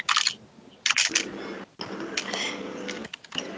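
Computer keyboard typing: a few quick clusters of key clicks, with faint background noise between them.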